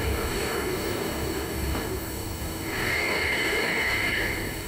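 A woman breathing audibly during a slow belly-breathing exercise: a faint breath early on and one louder, drawn-out breath about three seconds in, lasting a little over a second.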